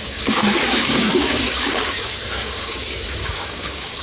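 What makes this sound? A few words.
water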